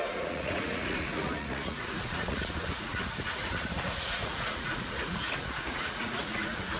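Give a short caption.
Steam whistle of Black Hills Central Railroad locomotive No. 110, heard from a coach behind it. It sounds a chord of several notes in the grade-crossing signal: long, long, short, long, the last blast held longest.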